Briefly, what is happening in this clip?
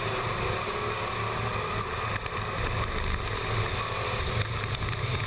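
Race car engine running at speed, recorded on board the car, with wind and road noise over the microphone. The engine note swells and eases a few times as the car goes round the track.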